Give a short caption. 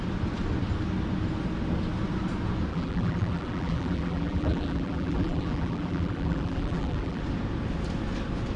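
Solaris Urbino 18 articulated city bus heard from inside, over a wheel arch, while driving: the engine and drive axle run steadily, with several held whining tones that slowly shift in pitch over a low rumble.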